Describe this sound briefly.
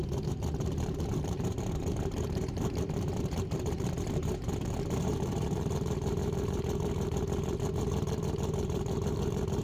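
Turbocharged drag car engine idling steadily, heard up close from its own engine bay.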